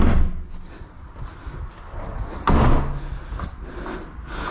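Rear seatbacks of a Honda Civic Type R hatchback being swung up and latched into place: two solid clunks, one right at the start and one about two and a half seconds later.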